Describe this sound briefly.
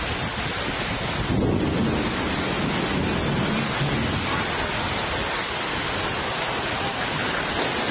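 Torrential rain and strong gusting wind of a rainstorm, a dense steady rush.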